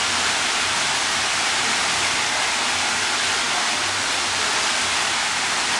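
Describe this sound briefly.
Steady rush of water from a swimming pool's overhead cascade spout pouring into the pool.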